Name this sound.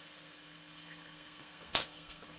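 nail gun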